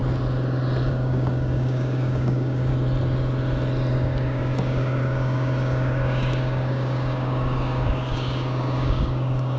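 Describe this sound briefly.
A steady, unchanging low mechanical hum, like a motor running.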